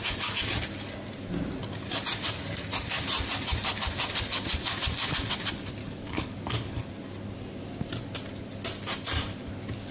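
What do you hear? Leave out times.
Kitchen knife cutting the rind off a raw jackfruit.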